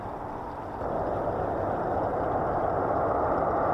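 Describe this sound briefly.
Jet engines of a large four-engine military transport aircraft on landing approach: a steady rushing engine noise that grows louder as it nears.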